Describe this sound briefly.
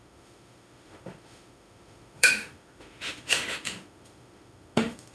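A glass bottle being handled and a clear spirit poured from it into a cup.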